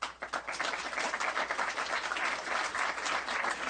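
Audience applauding, the clapping starting just after the beginning and swelling within the first second into steady applause.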